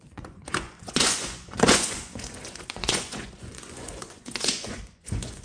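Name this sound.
slime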